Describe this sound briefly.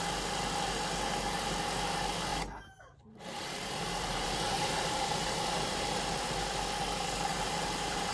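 Sewing machine running steadily at speed while fabric is hand-guided under the needle for free-motion embroidery.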